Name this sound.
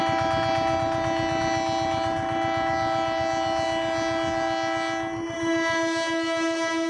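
train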